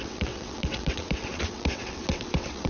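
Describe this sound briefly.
Stylus tip tapping and stroking on a tablet's glass screen while handwriting: about a dozen light, irregular clicks.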